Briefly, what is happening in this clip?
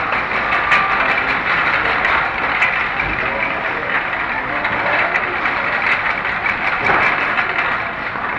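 Shop background sound: indistinct voices over a steady rattling, clattering noise, scattered with many small clicks.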